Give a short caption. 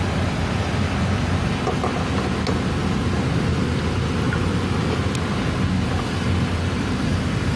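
Steady low rumbling background noise.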